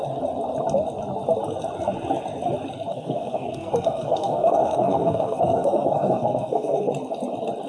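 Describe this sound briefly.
Muffled underwater bubbling.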